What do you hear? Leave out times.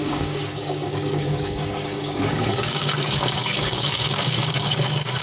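Water from the inlet pouring into the empty tub of a Polytron Zeromatic top-loading washing machine as it fills.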